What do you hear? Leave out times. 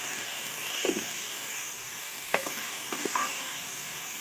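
Mutton sizzling as it is fried in its masala in a metal pot.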